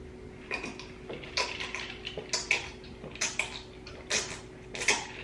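People gulping an iced drink from glasses: a run of short, irregular swallowing and slurping sounds that starts about half a second in.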